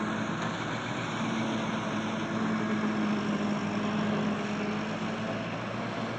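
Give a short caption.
Tractor engine running steadily under load while driving a side-mounted silage cutter that chops maize stalks fed in by hand. The result is a dense, constant machine drone with a low hum that wavers in pitch.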